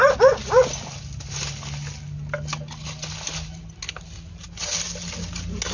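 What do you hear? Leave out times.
A dog barking.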